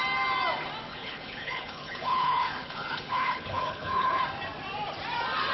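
Athletic shoes squeaking on an indoor handball court floor: several short, high-pitched squeals at irregular moments, heard from a TV broadcast played back through a speaker.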